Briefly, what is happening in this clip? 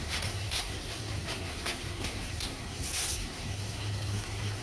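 Garlic, onion and chili frying in oil in a small saucepan: a steady sizzle over a low hum.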